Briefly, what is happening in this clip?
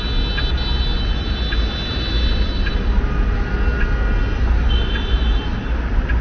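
City street traffic: a steady low rumble of passing cars, buses and scooters.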